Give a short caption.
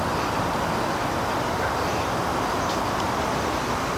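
Steady outdoor background noise: an even wash of rumble and hiss that holds level throughout, with no distinct events.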